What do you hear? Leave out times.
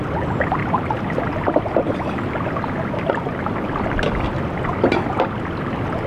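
Cleaver chopping raw chicken wings on a wooden board: irregular sharp chops and knocks, some in quick pairs, over a steady background hiss.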